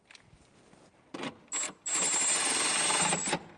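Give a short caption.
Handling and mounting the car's ECU: irregular clicks and knocks.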